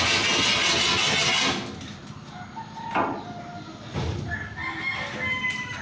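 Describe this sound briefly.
Harsh, steady scraping of a rusty steel roof truss being cleaned.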